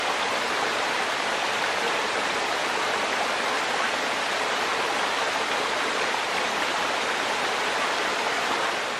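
Steady rushing of flowing water from a stream, an even wash of sound with no distinct events, dropping slightly in level just before the end.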